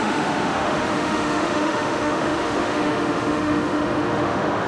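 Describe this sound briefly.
A heavy-duty face lathe running: steady machine noise with a faint hum that fades in and out.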